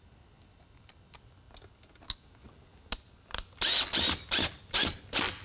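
Cordless screwdriver tightening the screws that hold a beacon's polycarbonate dome to its base. The clutch ratchets in about five short, loud bursts in the second half as each screw seats, after a few faint clicks of the screws being handled.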